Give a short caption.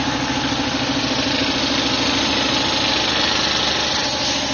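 Handheld rug tufting gun running continuously, its needle punching yarn rapidly through the backing cloth: a loud, steady mechanical buzz.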